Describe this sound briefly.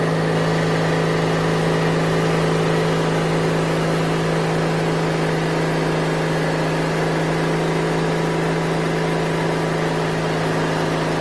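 Gas engine of a Mighty Mite band sawmill running steadily at a constant speed while the saw head travels along a cedar log, cutting a face.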